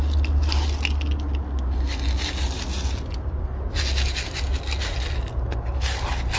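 Small gravel top-dressing crunching and scraping as it is poured from a scoop and worked in by gloved hands around potted succulents, with many scattered clicks of little stones. A steady low hum runs underneath.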